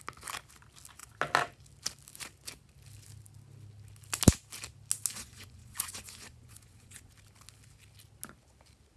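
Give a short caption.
Pink slime full of small foam beads being stretched and squeezed by hand, giving irregular crackles and snaps.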